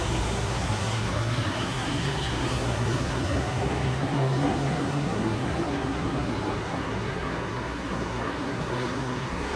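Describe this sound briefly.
Boeing 777 freighter's twin GE90 turbofans at takeoff thrust through the takeoff roll, liftoff and climb-out.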